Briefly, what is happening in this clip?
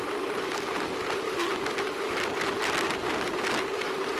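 Road bicycle rolling on asphalt in a group ride, heard from a camera mounted low at the front wheel: a steady rumble of tyre and wind noise.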